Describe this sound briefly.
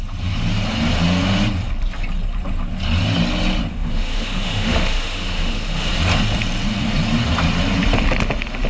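Demolition derby car's engine heard from inside the stripped cab, revving up and down with the throttle, with sharp bangs and clatter from the car's body as it takes jolts.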